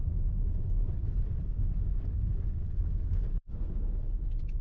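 Steady low rumble of a Nissan van driving, heard from inside the cabin: engine and road noise. The sound cuts out for a split second about three and a half seconds in, then carries on.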